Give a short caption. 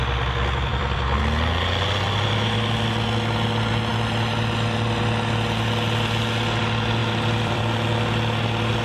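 County 1184 TW tractor's six-cylinder diesel engine running steadily under load, pulling a six-furrow plough through the soil.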